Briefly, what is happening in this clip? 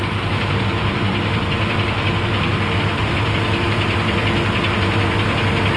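Massey Ferguson 31 combine harvester running steadily while harvesting oats, its engine and threshing machinery making a continuous mechanical hum that grows slightly louder as the machine approaches.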